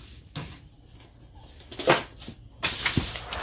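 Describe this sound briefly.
Kittens scampering and tussling on a wooden floor.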